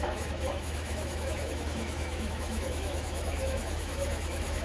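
Steady soft rubbing: natural-whetstone slurry being rubbed onto the bevel of an Edo-style usuba knife to haze it into a kasumi finish, with a low steady hum underneath.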